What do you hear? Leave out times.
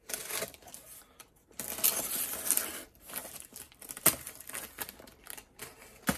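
A utility knife slitting packing tape on a cardboard shipping box, with tape and paper tearing and cardboard flaps rustling. The rasps come in irregular bursts, with a few sharp clicks among them.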